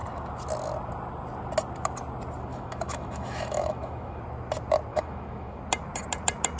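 Metal spoon clinking and scraping against an emptied tin can of chili: scattered sharp clicks, then a quick run of about six ticks near the end. Under it, the steady hiss of a lit canister gas stove heating the pot.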